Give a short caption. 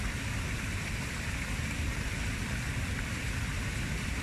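Small waterfall on a chalk stream, its water splashing steadily over a stone ledge into the pool below.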